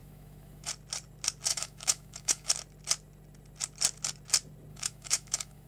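Dayan Zhanchi 3x3 speed cube being turned by hand: an irregular, quick run of sharp plastic clicks as its layers snap round, starting about half a second in.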